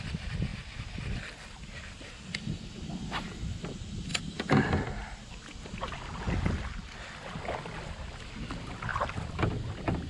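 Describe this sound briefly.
Plastic kayak on flowing river water: water washing against the hull, with irregular knocks and clatter from paddle and gear handling.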